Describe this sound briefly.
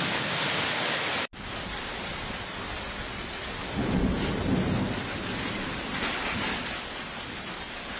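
Heavy rain pouring down in a violent storm, a loud steady rush.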